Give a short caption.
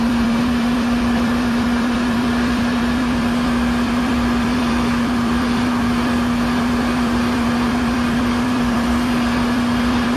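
Electric heat gun switched on.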